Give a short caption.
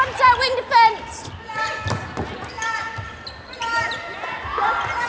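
Indoor netball game: players calling out and spectators' voices echoing in a large sports hall, over sharp knocks of the ball bouncing and being caught.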